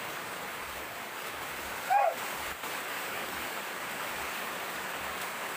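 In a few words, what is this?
ambient noise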